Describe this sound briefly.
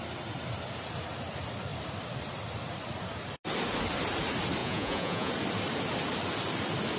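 Waterfall pouring over a stone wall and splashing onto the rocks below: a steady rush of falling water.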